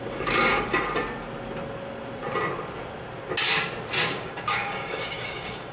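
A few sharp metallic clinks and knocks from a booster heater's heating element being unscrewed by hand out of its tank fitting, the loudest about three and a half seconds in, some of them ringing briefly.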